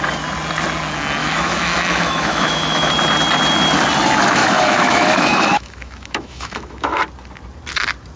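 Brushless electric motor and propeller of a 3D-printed RC Cessna 152 taxiing on asphalt, a whirring whine that grows steadily louder as the plane comes closer, its pitch shifting a little. It cuts off abruptly about five and a half seconds in, leaving a few faint clicks.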